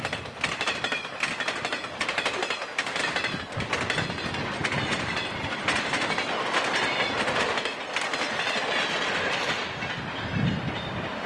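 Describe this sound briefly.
Freight cars of a Grand Trunk Western train passing close by, the wheels clacking over the rail joints.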